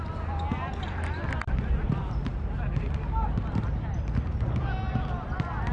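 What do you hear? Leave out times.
Footballers shouting and calling to one another across the pitch, with scattered thuds of the ball being kicked on artificial turf.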